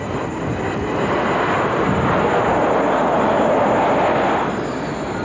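Jet aircraft flying past: a rushing engine noise swells over a couple of seconds, peaks, and fades away near the end.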